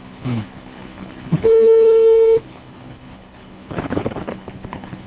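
Telephone ringback tone over the phone line: one steady beep of about a second, the ringing of a call being placed again, before the line is answered.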